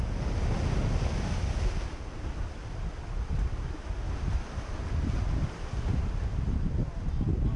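Wind buffeting the microphone with a heavy low rumble, over sea surf breaking and washing across the rocks below; the hiss of the surf is strongest in the first couple of seconds.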